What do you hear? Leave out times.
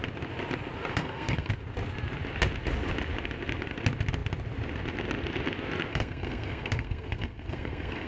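Fireworks finale: many aerial shells bursting in quick succession, a continuous barrage of booms and sharp bangs.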